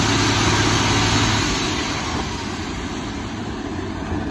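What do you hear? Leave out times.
Heavy MAN truck's diesel engine running under load as it tows a low-loader carrying an excavator.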